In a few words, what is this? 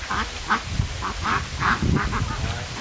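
duck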